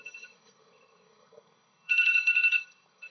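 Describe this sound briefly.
Phone alarm going off to wake her.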